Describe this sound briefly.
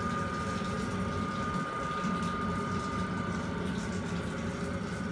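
Water running steadily through a Worcester Greenstar combi boiler's pipework with the mains on and a hot tap open, as the newly fitted flow adaptor is tested for leaks.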